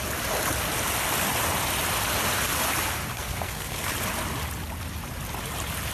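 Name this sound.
waves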